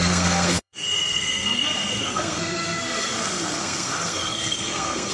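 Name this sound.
hum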